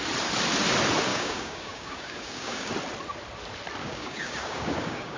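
Choppy lake waves washing in at the water's edge. A loud surge of splashing comes about half a second in, then two smaller washes, with wind buffeting the microphone.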